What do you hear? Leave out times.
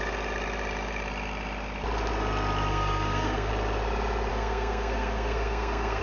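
Kubota L2501 compact tractor's three-cylinder diesel engine running steadily while the loader works the grapple on logs.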